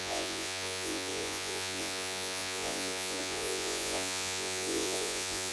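Mint leaves sizzling in a hot aluminium kadai, a steady hiss. Over it, a bird coos in short, repeated phrases throughout.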